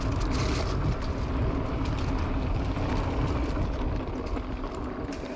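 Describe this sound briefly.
Mountain bike descending a dirt singletrack: a steady rush of wind over the camera microphone with the rumble of knobby tyres on packed dirt and the rattle of the bike over bumps.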